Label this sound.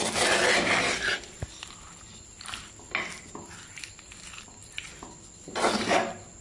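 stirring spoon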